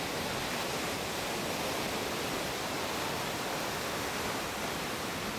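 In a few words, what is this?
ocean waves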